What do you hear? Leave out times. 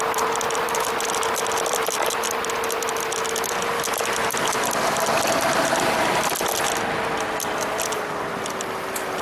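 Electric scooter riding on asphalt: a steady motor whine with rattling and sharp clicks from the scooter's frame over bumps.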